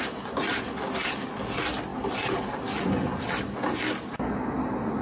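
Wooden spatula stirring sugar syrup in an enamel pan, the undissolved sugar grating against the pan bottom in short swishing strokes about twice a second. The strokes stop suddenly about three and a half seconds in, leaving a faint steady hiss.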